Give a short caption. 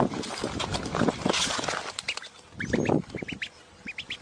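A duckling peeping.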